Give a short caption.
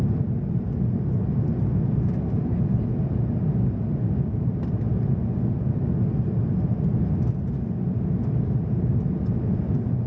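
Steady, even cabin noise inside an Airbus A340-600 climbing out after take-off: the rumble of its four Rolls-Royce Trent 500 engines at climb power, mixed with airflow over the fuselage, strongest low down and unchanging.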